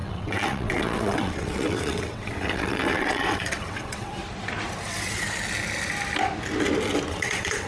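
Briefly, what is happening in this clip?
Small plastic toy cars clicking, knocking and rolling briefly on a wooden ledge.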